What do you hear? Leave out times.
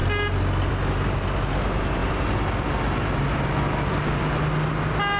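A procession of farm tractors driving past one after another, their diesel engines running steadily, with the engine note shifting as each one passes.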